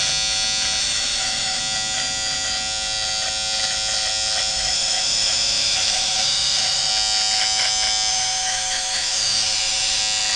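Electric hair trimmer running with a steady high buzz as its blade is pressed in and drawn down along the beard's neckline to cut the line.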